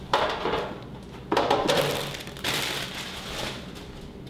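Baking paper rustling and crinkling as it is handled and laid onto a baking sheet, in three bursts: a short one just after the start, another about one and a half seconds in, and a longer one after the middle.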